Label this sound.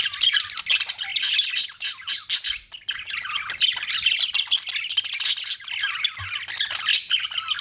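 budgie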